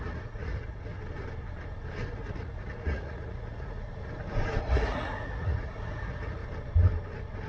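Motorcycle riding along a road: its engine runs under steady wind rush on the helmet microphone, and oncoming traffic, including a lorry about four and a half seconds in, swells past.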